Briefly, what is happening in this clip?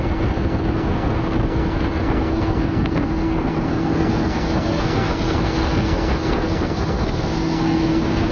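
Motorboat engine running steadily at speed, a constant hum under the rush of wind on the microphone and water spraying off the inflatable hull.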